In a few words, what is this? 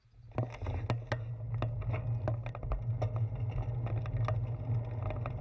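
wind noise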